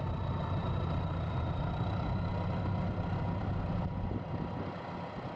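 A John Deere utility tractor's diesel engine running steadily while it pulls a trailer loaded with cranberry vines. It cuts in suddenly just after the start, a low steady hum with a thin steady whine above it.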